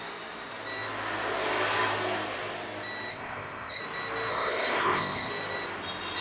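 Multimeter continuity beeper chirping in short, broken beeps as the probes touch a phone's circuit board, a quick run of beeps near the end. The beep signals a shorted line to ground on the dead phone's board. Under it runs a broad rushing background noise that swells twice.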